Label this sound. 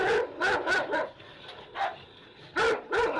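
dog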